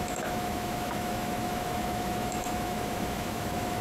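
Computer mouse clicks: two pairs of short, sharp ticks, one about a third of a second in and one about two and a half seconds in, each a press and release of the button, over a faint steady tone. Otherwise near silence.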